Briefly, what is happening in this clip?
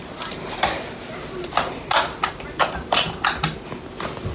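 Orange slime being poked and pressed with fingers on a stone countertop, giving an irregular run of sharp clicks and pops.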